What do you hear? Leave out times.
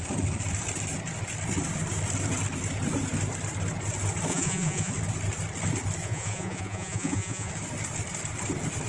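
Car driving on a wet road, heard from inside the cabin: a steady low engine and road rumble with a constant hiss above it.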